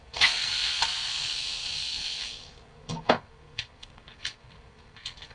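Small cordless electric screwdriver running for about two seconds, backing a screw out of a plastic vacuum-cleaner handle. It is followed by a few light clicks and taps of plastic parts being handled.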